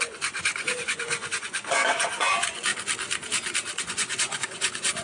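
A nutmeg being grated on a small stainless-steel hand grater: quick, even rasping strokes, several a second. About two seconds in, a brief loud sound rises above the rasping and is the loudest thing heard.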